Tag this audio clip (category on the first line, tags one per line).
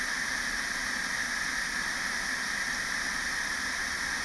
Soundscapes > Nature
artistic-intervention
soundscape